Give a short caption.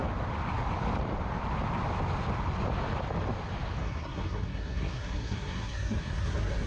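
Motorcycle on the move, its engine running under heavy wind rush across the helmet- or bike-mounted action camera's microphone.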